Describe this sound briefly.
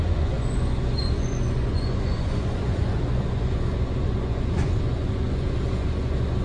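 Inside a New Flyer D40LF diesel transit bus under way.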